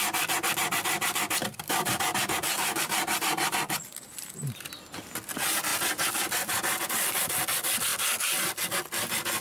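Sandpaper wrapped around a wooden block rubbed back and forth in rapid strokes along the sawn edge of a plywood board, sanding off a leftover corner. The strokes pause briefly a little over three and a half seconds in, then carry on.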